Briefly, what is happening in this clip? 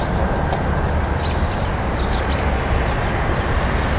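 A vehicle running steadily, a low rumble under an even noise, with a few faint short high chirps over it.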